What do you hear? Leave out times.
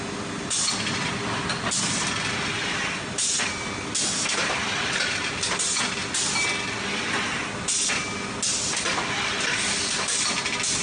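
Factory machinery on a rubber track preforming line runs with a steady hum.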